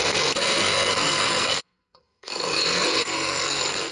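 Milwaukee cordless reciprocating saw cutting an aluminium plate held in a bench vise. It runs, stops sharply just under two seconds in, and starts again about half a second later for another burst of cutting.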